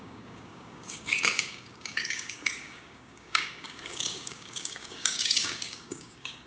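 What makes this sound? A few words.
rubble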